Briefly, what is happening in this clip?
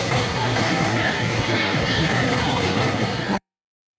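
Container freight train wagons rolling past, a steady rumble and clatter of wheels on rail.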